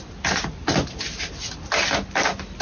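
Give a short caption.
Tarot deck shuffled by hand in an overhand shuffle.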